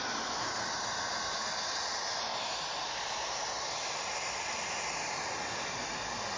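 Handheld hair dryer running steadily, blowing hot air onto a car bonnet badge to soften the adhesive holding it on.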